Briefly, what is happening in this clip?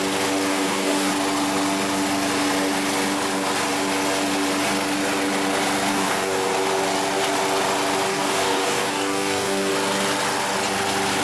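Honda HR194 push lawn mower's engine running steadily at full throttle while mowing grass.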